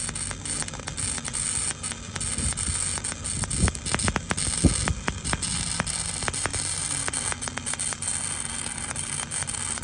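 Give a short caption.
Wire-feed welding arc burning steadily: a continuous hissing crackle with many brief dips as the wire shorts and re-strikes.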